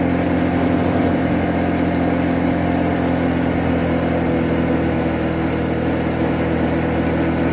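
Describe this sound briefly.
Motorcycle engine running steadily while riding along a road, heard from on the bike.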